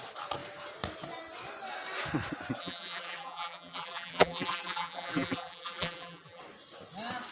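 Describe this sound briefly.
Pit bull in a basket muzzle playing with a soccer ball on a hard court. The ball hits the ground with a few sharp thuds, and the dog barks among voices.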